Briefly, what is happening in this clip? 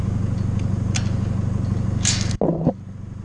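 GMC Canyon diesel pickup driving slowly over a rough dirt track, heard from a camera mounted on the truck: a steady low engine hum.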